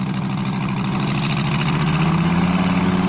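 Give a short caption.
Moki 250 radial engine of a giant-scale C-ARF Corsair RC model.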